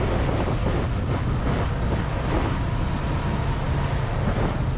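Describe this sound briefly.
Motorcycle engine running as the bike is ridden, mixed with heavy wind rush on the rider's microphone.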